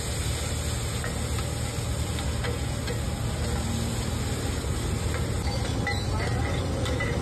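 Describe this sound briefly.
Egg mixture sizzling on a large flat griddle as a metal spatula and a perforated metal masher scrape and press it, with occasional metal clicks.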